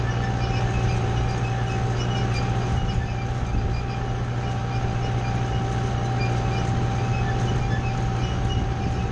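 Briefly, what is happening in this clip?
Kubota tractor's diesel engine running steadily under load while pulling a wheel rake through hay, a deep hum with a steady high whine over it.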